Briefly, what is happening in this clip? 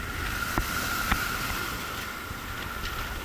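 Sea waves breaking and washing in the shallows of a sandy beach, with water sloshing close around the microphone.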